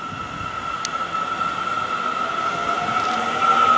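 Seibu 30000 series electric train moving off and gathering speed, with a steady high tone and, from about three seconds in, motor whine rising in pitch and growing louder as it accelerates.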